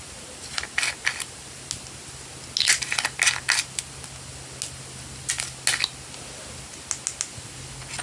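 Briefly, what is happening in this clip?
Hands handling small plastic toys and a zippered plastic purse.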